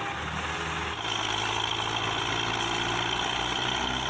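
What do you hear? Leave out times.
Belarus 510 tractor's diesel engine running steadily under heavy load while pulling a fully loaded sugarcane trolley.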